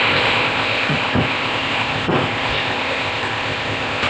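A few light knocks and clicks of balut eggshells and spoons being handled at a table, three spaced out in the first half and another at the very end, over a steady low hum.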